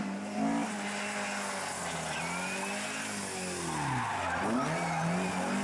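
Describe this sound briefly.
Historic rally car engines at full racing revs, the pitch climbing and dropping again and again through gear changes and lifts as the cars pass at speed.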